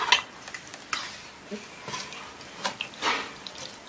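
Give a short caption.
Two metal forks stirring and tossing cooked instant noodles in a stainless steel tray.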